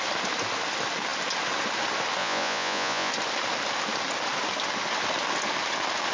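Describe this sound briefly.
Steady rain falling, an even hiss with a few separate drops ticking now and then.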